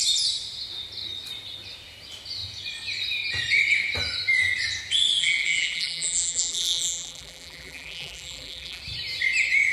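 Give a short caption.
Birds singing.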